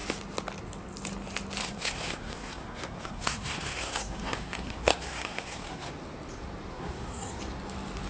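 Paper envelope being slit open with a small slip-joint folding knife: irregular crinkling and tearing of paper with scattered clicks, one sharper click about four and a half seconds in.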